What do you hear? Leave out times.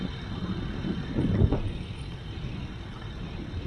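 Riding noise from a bicycle-mounted action camera: tyre rumble on asphalt and wind on the microphone, with irregular low surges and bumps.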